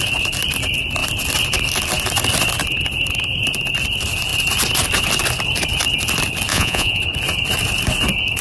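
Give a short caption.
A steady high insect trill through the night woods, with scattered raindrops tapping on the plastic-wrap shelter.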